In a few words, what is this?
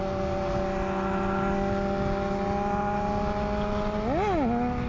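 motorcycle engine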